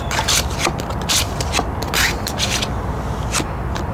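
Playing cards being dealt from a card shoe and flicked face-up onto a wooden table: a series of short, crisp card snaps, several about half a second apart and then more spread out, with a soft sliding sound around the middle.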